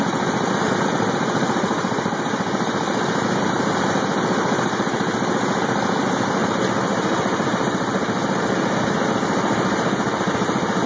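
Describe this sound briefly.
Go-kart engines running steadily, a dense mechanical noise with no let-up.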